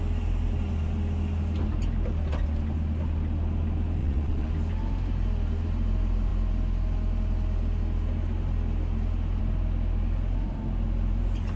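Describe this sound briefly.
Doosan DX55 mini excavator's diesel engine running steadily under load, heard from inside the cab, with a hydraulic whine that rises and falls as the boom and bucket work. A few brief knocks sound through it.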